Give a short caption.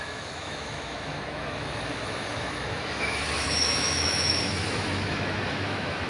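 Passenger trains on the tracks beside a station platform. First a train of coaches rolls past with steady wheel-on-rail noise.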